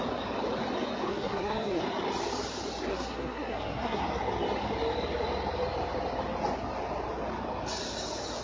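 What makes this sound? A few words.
machinery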